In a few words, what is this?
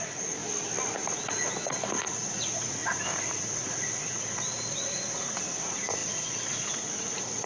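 insect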